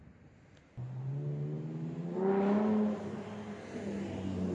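A sports car's engine starts loud and abrupt about half a second in, rises in pitch as it accelerates to a peak a couple of seconds later, then eases off and holds steady as the car drives past close by.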